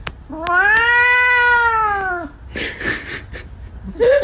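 Siamese cat meowing: one long, drawn-out call of about two seconds that rises and then falls in pitch, then a few short breathy sounds, and the start of another meow near the end.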